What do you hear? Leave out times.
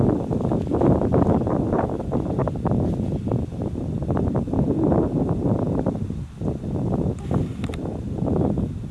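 Wind buffeting the microphone.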